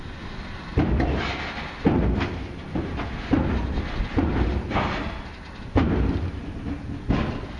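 Railroad turntable slowing toward a stop: a low rumble broken by a series of clunks about once a second, fading toward the end.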